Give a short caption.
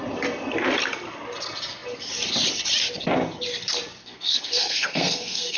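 1000-grit wet sandpaper rubbed by hand back and forth over a plastic headlight lens, a scratchy hiss in repeated strokes, with frequent sharp clicks and knocks.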